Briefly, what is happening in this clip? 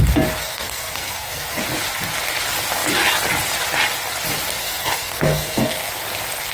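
Onions, green chilies and curry leaves sizzling steadily in hot oil in a non-stick frying pan, stirred with a wooden spoon that knocks against the pan now and then.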